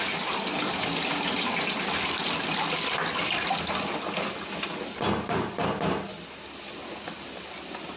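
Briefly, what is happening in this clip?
Kitchen tap running into a steel bowl of cut potatoes as they are rinsed.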